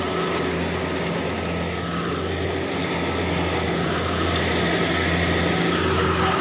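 An engine running steadily at a constant speed, a low even hum with a faint higher whine.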